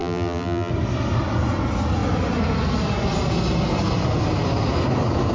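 Jet aircraft flying low overhead: a steady, loud rush of engine noise that grows a little louder toward the end.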